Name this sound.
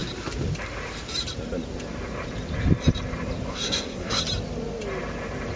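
outdoor ambience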